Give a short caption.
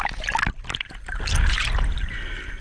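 Muffled water sloshing and churning heard through a camera underwater, over a steady low rumble.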